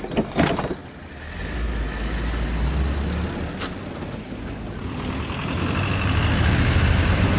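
Minibus engine running as the bus pulls away, its low rumble growing louder over the last couple of seconds. A couple of sharp knocks come about half a second in, and another near the middle.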